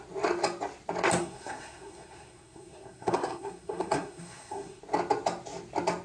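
Tailor's shears snipping through fabric in a series of short, irregular clicking cuts as the excess cloth around a neckline seam is trimmed off.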